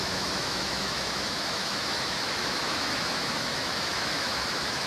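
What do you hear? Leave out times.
Piracicaba River running high and muddy through whitewater rapids: a steady, continuous rush of water.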